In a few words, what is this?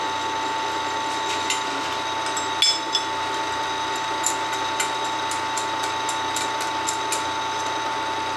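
drill press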